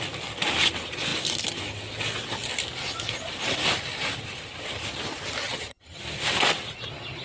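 Pumpkin leaves rustling and their stems snapping as they are picked by hand: a run of crackles and sharp snaps. The sound drops out briefly about five and a half seconds in, then comes a single loud crunch.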